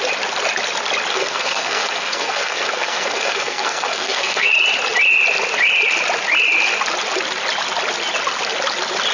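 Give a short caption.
Steady sound of flowing water with birds chirping over it at intervals.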